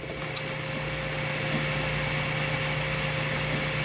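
Steady electrical hum with fan hiss, holding one even pitch, from running equipment in the workshop; a faint tap about half a second in.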